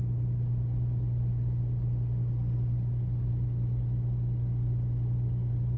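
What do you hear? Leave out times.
Inside the cabin of a Toyota Land Cruiser on Mickey Thompson Baja Claw tyres cruising at steady speed: a loud, unchanging low drone of engine and tyre noise.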